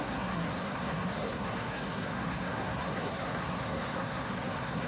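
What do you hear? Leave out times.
Hwacheon Hi-M G1 vertical machining center's spindle running at 14,000 rpm while a 4 mm end mill cuts graphite: a steady high whine over an even rushing noise, with faint high chirps coming and going.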